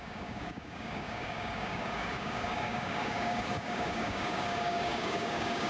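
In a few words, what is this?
freight train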